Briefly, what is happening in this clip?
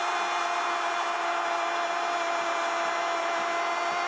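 A commentator's voice drawn out in long calls over stadium crowd noise.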